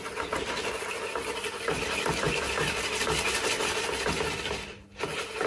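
Many small filter-media balls rattling and clattering together as they are shaken in a sieve or container, a dense steady clatter that stops about five seconds in.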